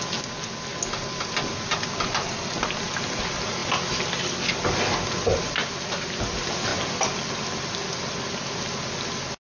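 Breaded squirrel patty frying in shallow oil in a skillet: a steady sizzle with scattered pops and crackles, cutting off suddenly near the end.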